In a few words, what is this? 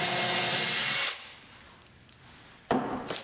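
electric drill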